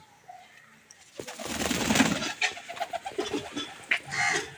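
A flock of fancy pigeons, fantails among them, feeding on the ground. A brief rush of wing flaps comes about one and a half seconds in, and soft cooing follows near the end.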